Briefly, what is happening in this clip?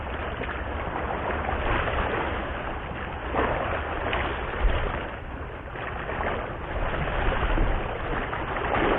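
Sea waves washing against shoreline rocks.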